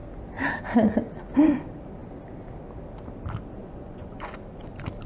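A few short murmured mouth sounds from a woman about half a second in, then faint sips and small clicks as she drinks through a plastic straw from a young coconut.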